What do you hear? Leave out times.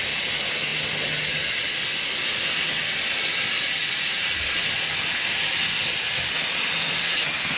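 N-gauge model trains running on the layout track: a steady rolling hiss of small wheels on rail with motor noise, starting as a train pulls away.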